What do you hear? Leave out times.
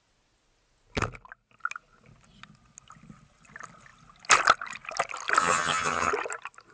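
Underwater sound from a camera housing on a spearfishing dive: water churning and rushing, with knocks and clicks from the diver and the speargun against the housing.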